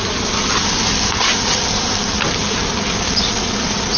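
A steady buzzing drone, with a few short clicks: two close together about one and a half seconds in, and one more a second later.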